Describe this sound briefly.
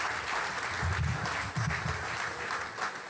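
Audience applauding.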